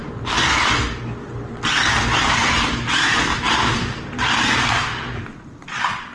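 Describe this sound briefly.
Toy-grade tracked RC stunt car's electric drive motors whirring in a dozen or so short bursts as the on/off controls are pressed.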